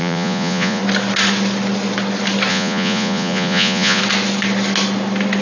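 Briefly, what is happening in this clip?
Plastic cake-mix pouch crinkling and rustling as the dry mix is shaken out of it into a stainless steel mixing bowl.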